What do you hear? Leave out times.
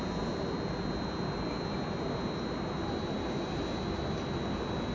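Stadler FLIRT electric multiple unit creeping slowly into a station: a steady low hum and rolling noise with a faint steady tone and a couple of faint clicks.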